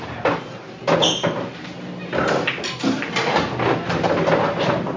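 Pool balls clacking against each other and cue tips striking the cue ball in a series of sharp knocks, one of them ringing briefly, amid bar-room chatter.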